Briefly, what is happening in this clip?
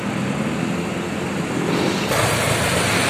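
Road traffic noise: the steady hum and tyre noise of vehicles on the road.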